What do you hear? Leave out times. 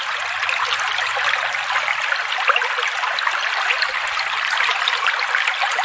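Mountain creek: a steady rush and trickle of water running over rocks, with no deep rumble.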